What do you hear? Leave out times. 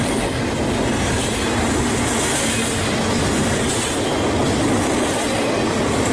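Double-stack intermodal freight train passing close at speed: the steady, loud rumble and clatter of its wheels rolling on the rails.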